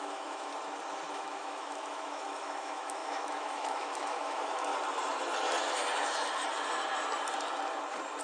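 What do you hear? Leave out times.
Paper being folded and creased by hand, with soft rustling and sliding over a steady background hiss.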